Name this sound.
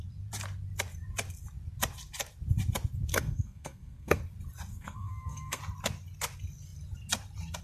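machete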